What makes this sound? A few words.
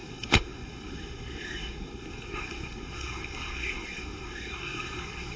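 fishing reel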